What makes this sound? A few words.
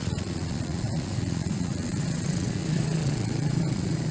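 engine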